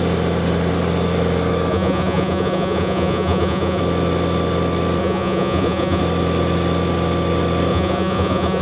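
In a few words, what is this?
fire engine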